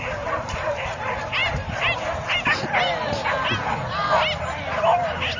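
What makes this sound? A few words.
dog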